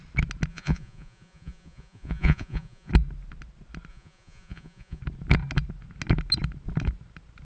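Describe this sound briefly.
Paraglider wing's nylon canopy fabric rustling and crinkling as it is handled and gathered on the ground, in irregular bursts with low bumps and rumbles.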